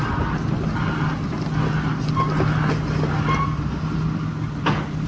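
Komatsu PC360LC excavator's diesel engine running steadily during demolition, with clattering and scraping of debris, two short high squeals, and a sharp bang about four and a half seconds in.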